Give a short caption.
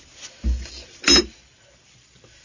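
Metal kitchenware knocking and clinking as pots and a kettle are handled.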